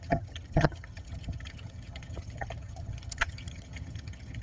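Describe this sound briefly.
Underwater sound heard through a submerged GoPro's waterproof housing: a low, muffled rumble of moving water with scattered clicks and knocks throughout.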